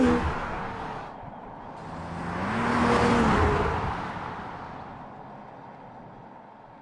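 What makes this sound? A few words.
car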